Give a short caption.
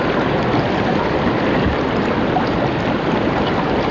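Shallow rocky river rushing and splashing over stones and boulders close to the microphone, a steady full-range rush.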